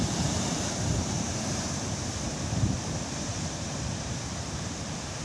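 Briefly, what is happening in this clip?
Heavy surf breaking over rocks: a steady roar of crashing waves and churning foam, with wind buffeting the microphone.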